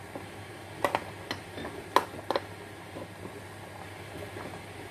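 A fork stirring crepe batter in a glass bowl, clinking sharply against the glass several times in the first few seconds, then softer scraping and ticking as the stirring goes on.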